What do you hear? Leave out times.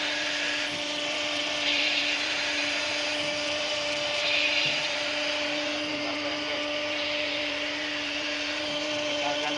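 Ship's deck winch running under its electric motor: a steady machine hum.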